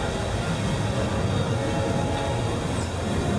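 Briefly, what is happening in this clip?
Steam-driven sternwheel riverboat (the Liberty Belle) moving off, its paddlewheel churning and splashing the water over a steady mechanical rumble.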